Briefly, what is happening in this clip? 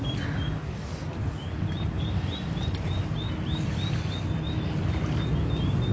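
Mallard ducklings peeping.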